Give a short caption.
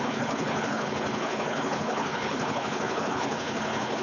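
Washing-machine spin-dryer drum packed with wet straw spinning up under its electric motor.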